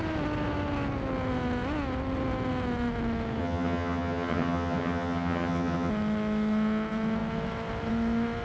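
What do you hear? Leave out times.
Sport motorcycle engine heard from on board the bike.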